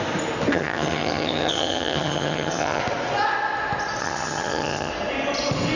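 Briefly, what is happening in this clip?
Live futsal play in a large, echoing sports hall. The ball thuds as it is kicked and bounces on the wooden floor, shoes squeak briefly on the court, and players call out indistinctly throughout.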